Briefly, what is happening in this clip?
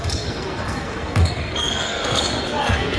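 Basketball game sound in a school gym: a ball bouncing on the hardwood floor, with players' and spectators' voices carrying through the hall and a few short high squeaks.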